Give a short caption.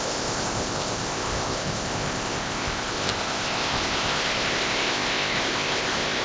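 Sera Ella waterfall pouring into its pool: a steady rushing hiss, heard from the cave right behind the falling curtain of water.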